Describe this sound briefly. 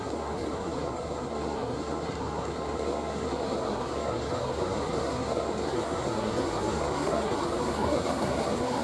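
CFR class 060-DA diesel locomotive hauling a passenger train past.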